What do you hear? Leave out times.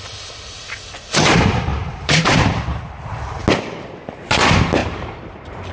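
Homemade multi-tube firework cake firing: a faint fuse hiss.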